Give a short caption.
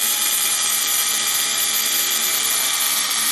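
Cordless drill-driver driving a long wood screw into timber, its motor running steadily under load.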